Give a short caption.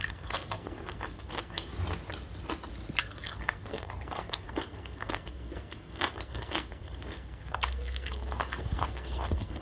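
Close-miked chewing and crunching of crispy fried mushroom, with many sharp crackling bites.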